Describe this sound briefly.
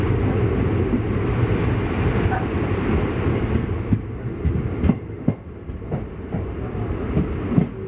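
Express train running along the track, heard from on board: a steady rumble of coach wheels on the rails.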